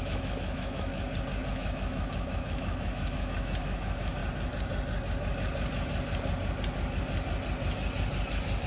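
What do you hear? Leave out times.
EMD GP18 diesel locomotive running at low throttle as it pulls a loaded freight train slowly through the yard.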